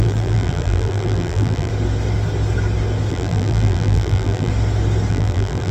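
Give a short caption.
Steady low hum and rumble with a faint even hiss, unchanging throughout: room background noise, with a few faint brief chirps.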